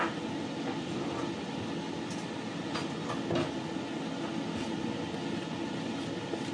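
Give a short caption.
Scattered clinks and knocks of kitchen utensils and a stainless steel mixing bowl set down on a counter, over a steady hum.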